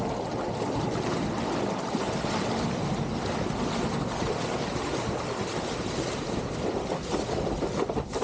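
Water rushing and splashing around an eFoil board ridden prone along the surface, throwing a spray wake, with wind buffeting the microphone. A steady, rough rush with no clear motor tone.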